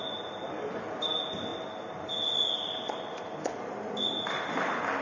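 Futsal game on an indoor court: several short high squeaks, likely players' shoes on the hall floor, four times about a second apart, with two sharp knocks of the ball being kicked about three seconds in. A rush of noise rises near the end.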